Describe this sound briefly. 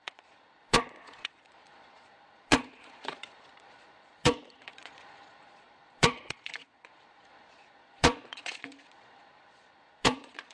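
Axe blows chopping into the side of a dead ash log being hewn.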